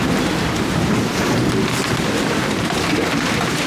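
Congregation rustling and shuffling: an even crackling noise with scattered small clicks.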